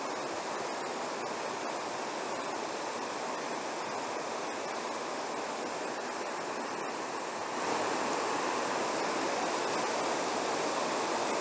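Small waterfall cascading over stepped rock ledges into a shallow creek: a steady rush of falling water, a little louder from about seven and a half seconds in.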